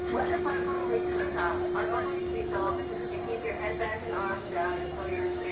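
Voices of people talking around an amusement park flat ride before it starts, over a steady machine hum and a low rumble from the ride's equipment.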